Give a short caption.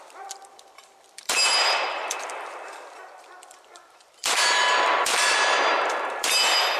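CZ P01 compact 9mm pistol firing seven shots.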